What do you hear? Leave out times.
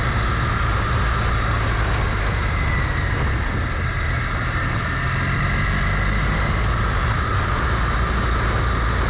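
Motorcycle running under way, heard on board, with wind rushing over the microphone. The engine pitch rises and falls gently as the bike rides along.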